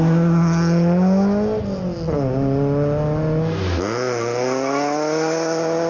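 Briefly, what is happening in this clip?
Racing car engine accelerating hard through several gears, the revs climbing and dropping back at each upshift.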